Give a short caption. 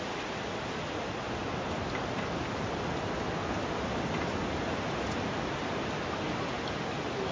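Steady, even rushing of sea surf breaking on the beach.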